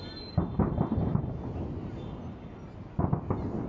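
Aerial firework shells bursting: a quick run of booms starts about half a second in, and another cluster of booms comes just after three seconds.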